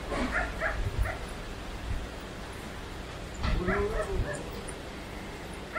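A dog making faint, short high-pitched calls: a quick cluster near the start and another around four seconds in, one of them a longer call that rises and falls.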